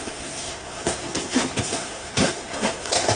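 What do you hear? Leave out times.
Toddlers moving about and handling small things such as a child's shoe: irregular knocks, taps and rustles.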